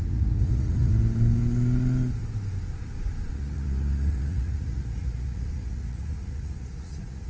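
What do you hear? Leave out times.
A motor vehicle's engine with a low rumble.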